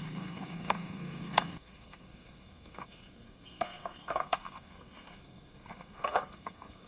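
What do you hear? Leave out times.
Crickets chirring steadily at night.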